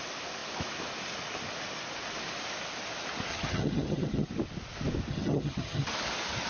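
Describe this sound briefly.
Mountain waterfall rushing over rocks, a loud steady rush of falling water.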